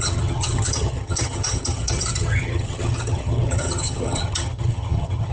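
Scattered light metallic clicks and scrapes of an engine oil dipstick being drawn from its tube to check the newly filled oil level, with the engine not running, over a low steady rumble.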